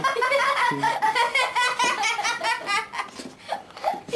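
A person laughing hard in rapid, repeated bursts, easing off briefly near the end.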